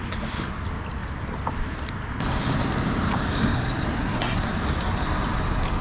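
Steady wind noise on the microphone over open water, with a few faint taps of a knife on a cutting board as pilchards are chopped into chunks for chum.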